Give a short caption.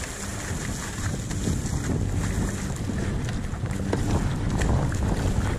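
Wind buffeting the microphone over the splash and wash of water from paddle strokes and the hull of a kayak moving through choppy water. The noise is steady and rough, without let-up.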